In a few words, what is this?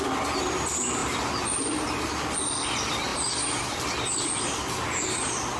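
bird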